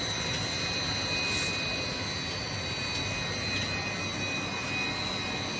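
Air bubble film making machine running in the factory: steady machine noise with a low hum and two constant high-pitched whines.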